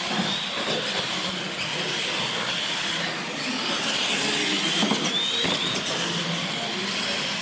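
Radio-controlled monster trucks racing on a concrete floor: the whine of their electric motors over tyre noise, rising and falling about four and a half to five and a half seconds in.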